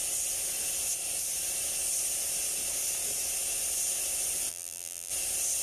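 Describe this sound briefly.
Compressed-air paint spray gun hissing steadily as it lays coats of paint on a car fender.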